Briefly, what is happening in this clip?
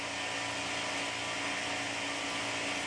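Milling machine running and cutting an aluminium plate: a steady machining noise with a high hiss over several steady motor tones.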